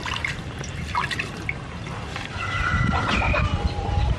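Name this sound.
rooster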